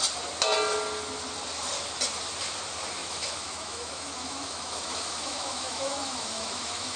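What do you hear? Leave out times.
Sauce sizzling in an aluminium wok while a metal spatula stirs and scrapes it.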